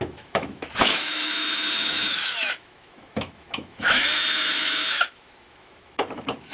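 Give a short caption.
Power screwdriver backing out the screws on the back cover of a DLP rear-projection TV.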